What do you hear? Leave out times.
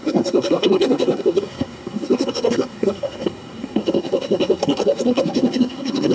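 Bark being peeled and snapped off freshly cut branches by hand: scattered cracks and snaps.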